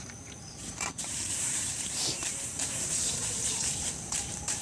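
Dried chickpeas being stirred through hot sand in an iron wok with a bundle of thin sticks, for sand-roasting: a sharp knock about a second in, then steady gritty scraping with many small ticks of sand and grains against the iron.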